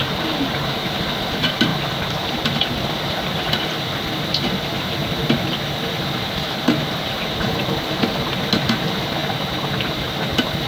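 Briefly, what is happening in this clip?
Mandazi deep-frying in hot cooking oil: a steady sizzle of bubbling oil, with scattered sharp ticks.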